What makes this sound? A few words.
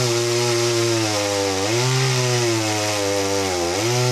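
chainsaw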